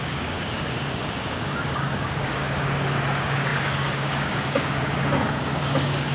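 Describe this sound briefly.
Band resaw running and ripping a wooden plank lengthwise: a steady low motor hum under the noise of the blade cutting the wood, with a few scattered knocks.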